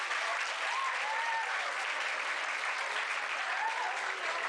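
A small group of people clapping steadily, with a few voices calling out over the applause.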